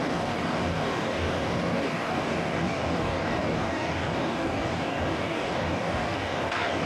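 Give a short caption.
Exploration drilling rig running steadily while it drills, a constant engine drone and machine noise.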